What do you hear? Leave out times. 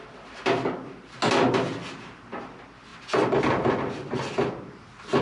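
A series of sudden knocks and clunks, about five of them, some briefly ringing, as gloved hands and a tool work a fitting on a copper water line overhead.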